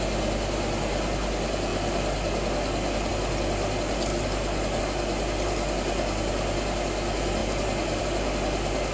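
Steady low hum with a faint hiss: an unchanging mechanical or electrical background drone with no distinct events.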